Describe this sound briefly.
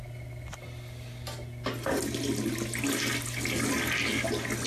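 Tank toilet flushing.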